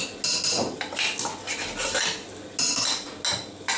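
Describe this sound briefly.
Irregular clicks, knocks and scrapes as the top of a blender jug is handled by hand; the blender motor is not running.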